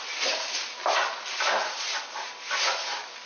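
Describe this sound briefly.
A Malinois tugging and shaking a towel on a tile floor.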